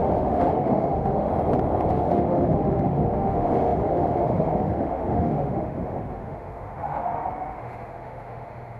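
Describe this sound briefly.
Rushing wind on the microphone of a touring motorcycle on the move, with its engine running underneath.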